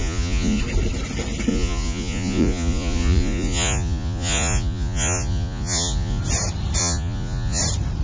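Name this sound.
spray can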